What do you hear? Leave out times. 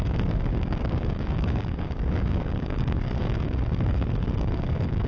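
Wind buffeting a vehicle-mounted action camera's microphone while riding a Can-Am on the road, with the vehicle's engine and road noise underneath.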